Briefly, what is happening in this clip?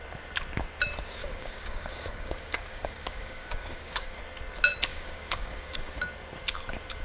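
Close-up chewing of bakso meatballs in chili broth: wet mouth clicks and smacks all through.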